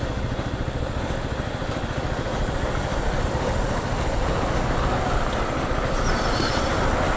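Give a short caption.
Motorcycle engine running while being ridden, with heavy low rumble from the ride.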